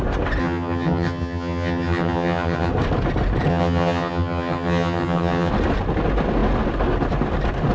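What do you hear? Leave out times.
Pickup truck with a Fisher plow pushing heavy wet snow: engine running under load together with the blade's scraping and pushing noise, a loud steady mix with no breaks.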